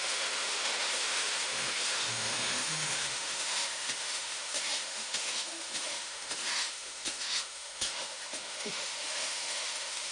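Curry masala frying in a black iron kadai, sizzling steadily while a metal ladle stirs and scrapes it. Sharp clinks of the ladle against the pan come a few times in the second half.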